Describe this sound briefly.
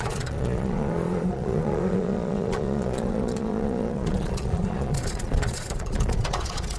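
Volvo 242 Group H rally car at full stage pace, heard from inside the cabin: the engine revs climb and drop sharply again and again through gear changes and lifts, with gravel clattering against the underbody.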